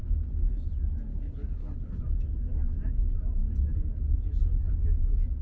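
Tour bus driving along the road, heard from inside the cabin as a steady low rumble of engine and road noise.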